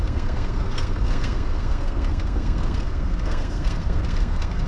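Mitsubishi Fuso truck's 8DC9 V8 diesel engine running steadily as a heavy drone, heard from inside the cab along with road noise, while the truck is loaded with about 30 tons of cement.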